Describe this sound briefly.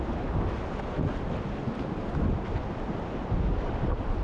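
Whitewater rushing and churning through a river rapid, heard close up from a packraft riding through it, with paddle strokes splashing and wind buffeting the microphone.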